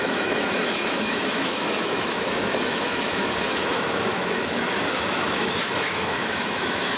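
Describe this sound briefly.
Union Pacific mixed freight train's cars rolling past over the crossing: a dense steady rumble with clickety-clack of wheels over rail joints.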